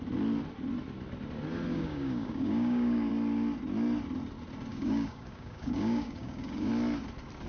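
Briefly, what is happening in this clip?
Dirt bike engine revving up and down again and again as the throttle is opened and closed on an enduro trail.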